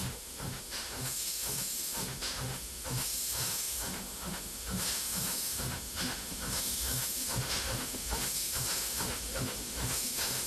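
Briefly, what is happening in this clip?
Rack steam locomotive 411.106.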